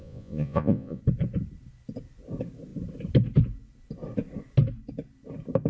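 Irregular soft clicks and low thumps from a computer mouse and keyboard being worked, picked up by the desk microphone.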